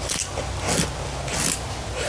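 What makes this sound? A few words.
knife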